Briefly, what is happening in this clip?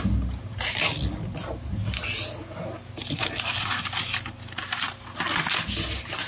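Paper being folded and creased by hand on a wooden table: irregular rustling and swishing with sharp strokes as the folds are pressed flat, and a few dull thumps.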